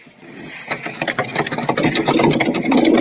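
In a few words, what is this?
pigeon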